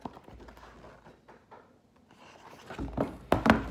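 Pages of a paperback picture book being turned by hand: mostly quiet at first, then a quick run of loud paper rustles about three seconds in.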